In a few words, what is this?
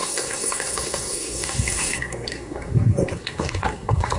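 spray paint can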